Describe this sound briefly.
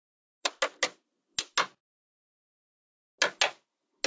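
Small magnetic balls clicking sharply as they snap together and are pressed into place, in quick irregular runs with pauses.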